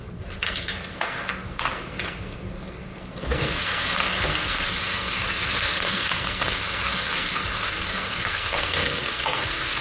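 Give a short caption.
Seasoned chicken bits sizzling in a frying pan on a gas stove, stirred and scraped with a wooden spatula.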